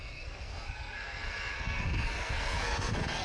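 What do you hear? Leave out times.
Arrma Kraton 6S V4 RC monster truck's brushless motor whining as it is driven.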